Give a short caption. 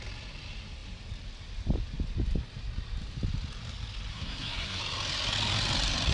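Small live-steam engine on a track-testing sled running along garden-railway track.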